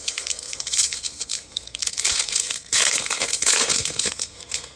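Foil wrapper of a Panini Contenders football card pack crinkling and tearing open in the hands, in uneven bursts, loudest about three seconds in.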